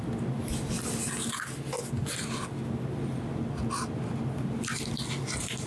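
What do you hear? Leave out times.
Hands handling a hardcover book: pages turning, the book closing and fingers moving over its cover, heard as a string of short, faint, crisp rustles and taps over a low steady hum.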